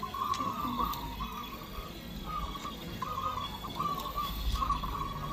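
A chorus of zebra doves (perkutut) cooing, their short rolling coo phrases following and overlapping one another without a break. A low rumble runs underneath and grows loudest near the end.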